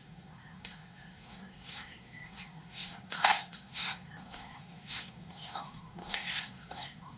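A spoon mixing a stiff semolina batter with chopped onion in a steel bowl: irregular short scraping strokes, about one or two a second, picking up from about two and a half seconds in, over a faint steady hum.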